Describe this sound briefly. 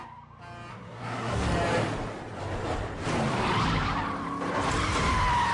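Car and truck engines running in an action-film chase sound mix.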